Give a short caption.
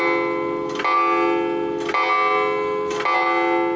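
An antique French Morbier clock (about 1880) striking the hour on its gong.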